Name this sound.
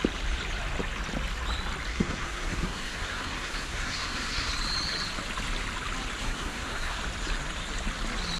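stream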